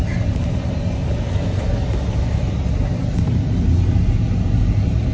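A car driving along the road: a steady low rumble of road and engine noise.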